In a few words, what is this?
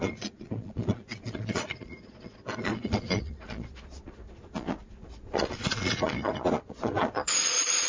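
angle grinder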